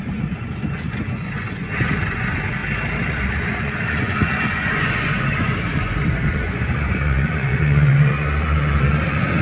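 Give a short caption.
A car driving on town streets, heard from inside the cabin: steady engine and road noise that swells and eases a little with speed.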